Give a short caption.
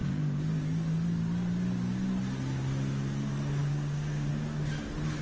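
A motor vehicle engine running close by, its pitch rising and falling a little.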